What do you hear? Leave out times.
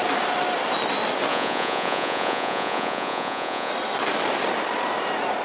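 A large arena crowd cheering and whistling in a dense, steady roar.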